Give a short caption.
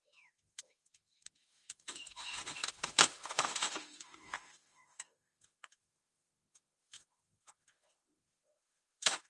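Dry twigs and leaf litter rustling and crackling as branches are handled by hand.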